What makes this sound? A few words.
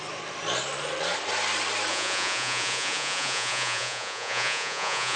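4x4 engine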